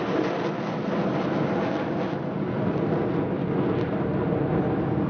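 Jet engine noise from a formation of ROKAF Black Eagles KAI T-50B Golden Eagle jets, each with a single General Electric F404 turbofan, flying an aerobatic display overhead: a loud, steady rush of engine noise.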